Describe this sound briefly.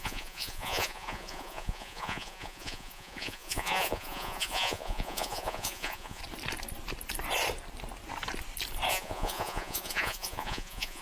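A person slurping and chewing spicy instant noodles.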